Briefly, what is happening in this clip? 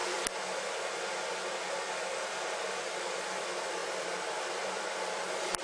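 Steady rushing hum of a running fan, with a few faint clicks.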